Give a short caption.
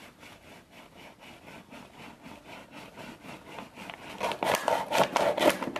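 Sickle blade sawing back and forth through the thin wall of a two-litre plastic bottle.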